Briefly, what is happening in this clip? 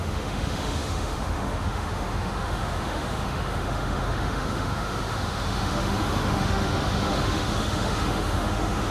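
Heavy tractor-trailer trucks running under load up a steep mountain grade: a steady engine drone with road noise.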